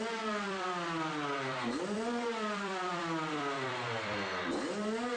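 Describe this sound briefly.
Derbi Senda two-stroke engine, newly built with an MHR80 cylinder kit, PWK24 carburettor and Yasuni Cross exhaust, being revved in neutral.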